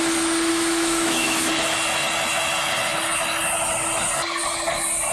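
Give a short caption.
Mini hobby table saw running with a steady motor hum and a high whine while thin wooden stock is pushed through the blade, cutting 6 mm pieces.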